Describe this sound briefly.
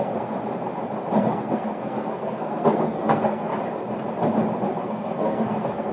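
JR Kyushu 305 series electric train running, heard from inside motor car MoHa 304-103. Its steady rolling noise and low hum are broken by irregular clicks of the wheels over rail joints.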